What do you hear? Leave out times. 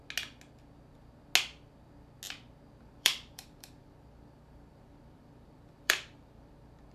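Irregular sharp plastic clicks and snaps as a smartphone is taken apart by hand with a small screwdriver.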